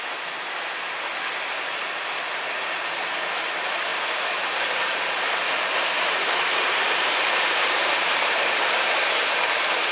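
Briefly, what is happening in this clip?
Freight train cars rolling past on the track: a steady rumble and rattle of wheels and cars that grows slowly louder.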